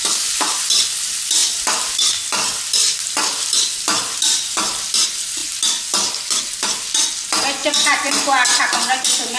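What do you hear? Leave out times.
Diced vegetables sizzling in hot oil in a steel wok.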